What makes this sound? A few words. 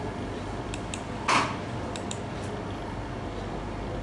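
keyboard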